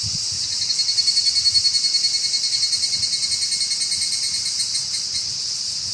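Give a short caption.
Cicada chorus, a steady high-pitched shrilling, with higurashi (evening cicadas) calling over it in rapid pulsed 'kana-kana-kana' trills. Faint trills come and go.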